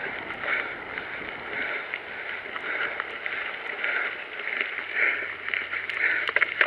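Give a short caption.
Mountain bike ridden along a dirt trail.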